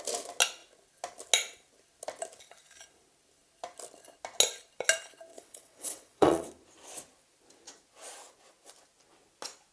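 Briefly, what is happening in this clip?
A metal spoon scraping and clinking against a glass bowl in irregular strokes.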